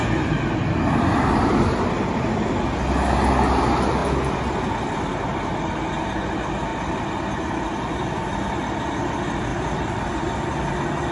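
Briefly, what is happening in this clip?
A fire truck's engine runs with a low rumble as it pulls out.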